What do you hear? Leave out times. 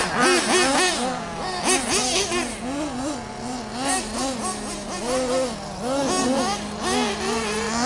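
Radio-controlled model cars' motors revving up and down as they race around a track, several pitches rising and falling over one another without a break.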